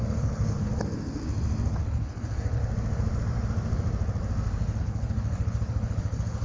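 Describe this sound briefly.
Wind buffeting the microphone with road and traffic noise while riding a bike on a city street.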